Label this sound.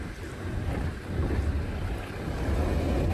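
wind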